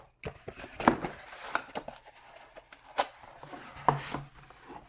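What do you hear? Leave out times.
Motherboard packaging being handled: cardboard box parts and packing rustling and crinkling.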